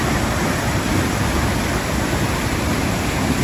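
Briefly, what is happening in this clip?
Maggia river water rushing through a narrow rock gorge and pouring over small cascades: a steady, full rush of whitewater.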